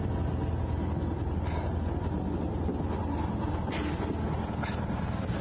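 Vehicle engine and road noise while driving along: a steady low drone, with a few faint knocks.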